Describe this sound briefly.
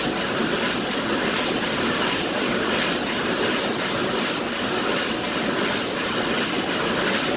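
SN FM200 stand-up pouch packaging machine running as it fills and seals almonds into pouches: a steady mechanical clatter of many fast clicks.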